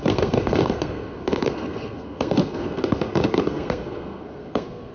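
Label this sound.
fireworks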